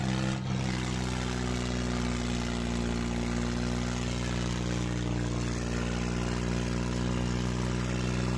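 Eicher 5660 tractor's diesel engine running loud and steady at an unchanging engine speed while the tractor strains in a tug-of-war pull.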